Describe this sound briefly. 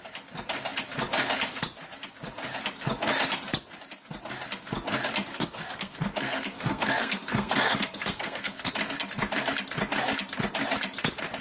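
1911 Langwill Bros 5 HP single-cylinder stationary engine, thought to be a rebadged early Lister L type, running with a rapid, even mechanical clatter.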